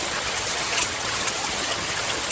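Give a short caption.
Light rain pattering on rainforest leaves: a steady hiss with many small scattered ticks.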